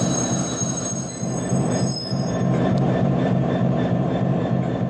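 Class 66 diesel-electric freight locomotive rolling slowly past, with a dense engine rumble and the clatter of its running gear. Thin high-pitched squeals from the brakes are strongest in the first couple of seconds as it slows, and there is one sharp click about three seconds in.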